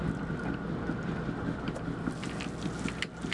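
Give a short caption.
Fishing boat's engine running steadily, with wind buffeting the microphone.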